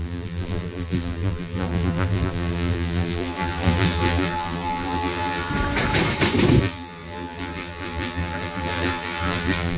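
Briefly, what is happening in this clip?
Running noise of a moving train heard from its open door: wheels clattering over the rail joints and rumbling, with a freight train of hopper wagons going by on the next track.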